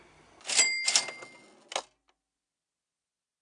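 Two sharp mechanical clacks about half a second in, with a short metallic ring after them, then a single click; the sound then cuts off abruptly.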